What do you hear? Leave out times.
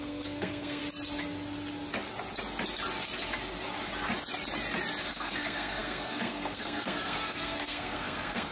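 Aluminium foil container production line running, with the AF-45AT container press and its foil feeder working: irregular metallic clatter over a steady machine hum.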